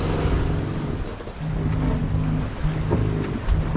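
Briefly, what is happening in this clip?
Sailboat under way in strong wind: water rushing along the hull and wind on the microphone.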